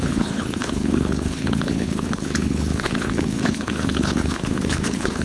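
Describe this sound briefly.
Ragdoll cats purring softly and steadily as the kittens nurse.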